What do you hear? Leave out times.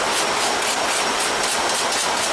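A stiff flat paintbrush scrubbing gesso onto a paper mache surface.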